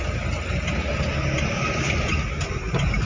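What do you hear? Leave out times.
Truck engine running on the move, heard from inside the cab with road noise and scattered rattles.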